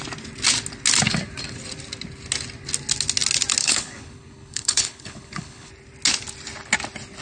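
Irregular clinks, taps and scrapes of a metal cooking utensil against a pot of wheat porridge, the sharpest knock a little after six seconds in, over a faint steady hum.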